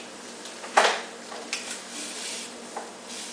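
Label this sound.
foam board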